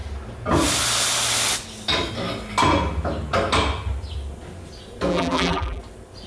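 Compressed air from a tyre-shop air hose hissing through an inflation needle as a deflated Decathlon Tarmak basketball is pumped up: one loud hiss of about a second near the start, then several shorter bursts of air and clicks from the needle and valve, over a low steady hum.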